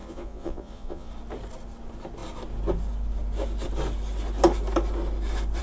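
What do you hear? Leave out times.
Alcohol-soaked bandage rubbing and scrubbing over plastic and metal parts inside a laser printer during toner cleaning.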